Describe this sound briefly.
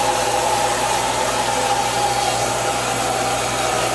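Delta 14-inch bandsaw, fitted with a 1.5 hp motor and a Timberwolf blade, running steadily while its blade rips lengthwise through a spalted hackberry log fed on a hand-cranked carriage.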